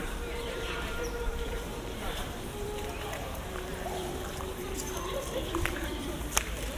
Ostrów Tumski, Wrocław, Poland - (827 BI) Flute, bells, swifts
Recording of walkthrough Ostrów Tumski with a flute player, swarming swifts and some bells.
Recorded supposedly on the Sennheiser Ambeo headset on an iPhone.
województwo dolnośląskie, Polska, 10 July 2021